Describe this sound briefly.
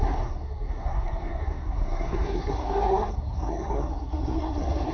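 Racing quadcopter's brushless motors and propellers whining, the pitch swooping up and down over and over as the throttle is worked in aerobatic flying on a 3S battery.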